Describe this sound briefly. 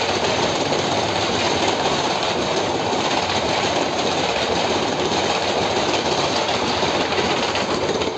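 Hyundai Rotem diesel-electric locomotive and its passenger coaches passing close at speed.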